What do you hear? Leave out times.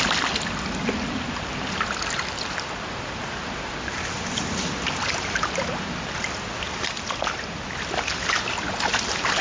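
Splashing of a hooked brown trout thrashing at the surface as it is drawn in and landed by hand at the water's edge, in several short bursts, over the steady flow of the river.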